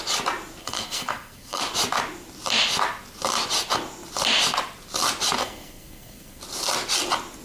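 Kitchen knife cutting boiled okroshka ingredients, a string of short, irregular cuts and scrapes about two a second, with a short pause about five and a half seconds in.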